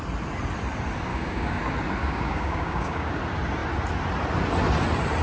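Loud, steady din of a crowded underground metro station: a low rumble under the noise of many people on the move. It cuts off abruptly about five seconds in.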